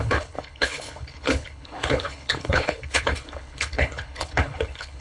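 A spoon stirring a thick, wet mix of pumpkin purée, chopped chicken and blueberries in a glass bowl, knocking and clinking against the glass in irregular taps, a couple of times a second.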